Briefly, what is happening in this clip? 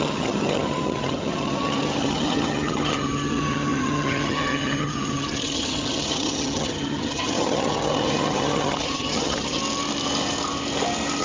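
Bobcat E45 mini excavator's diesel engine running steadily under load while its hydraulic brush cutter attachment spins and cuts through brush. A high whine wavers up and down in pitch over a constant low hum.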